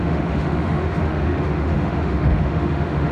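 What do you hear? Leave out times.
Airport people-mover tram pulling into the platform.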